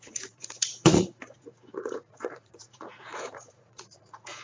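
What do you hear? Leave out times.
Plastic shrink-wrap crinkling and tearing and a cardboard sleeve sliding off as a sealed 2014-15 The Cup hockey box is opened by hand. Irregular rustles and handling knocks.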